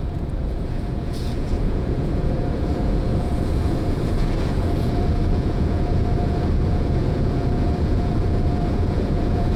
Sound effects > Vehicles
A binaural recording of a car wash. Recorded with the sound professionals miniature binaural microphones and Zoom H2E
3d, binaural, car, carwash